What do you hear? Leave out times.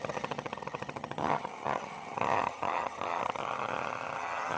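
Large home-built Stihl 070-type two-stroke chainsaw running at low speed.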